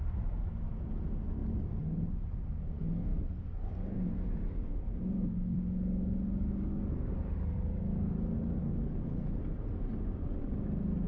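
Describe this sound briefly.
Car engine being driven hard, its note repeatedly rising and falling as the driver accelerates and eases off, over a continuous rumble of road and wind noise.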